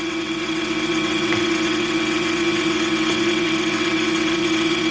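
Steady electrical buzz at a constant pitch from the Ford F-250 with the ignition key on and the engine off, a little louder from about a second in.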